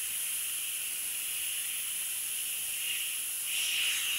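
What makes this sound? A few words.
rain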